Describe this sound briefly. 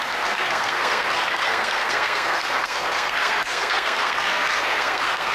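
Concert audience applauding: a few scattered claps.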